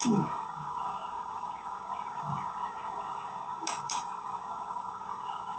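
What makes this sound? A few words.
computer mouse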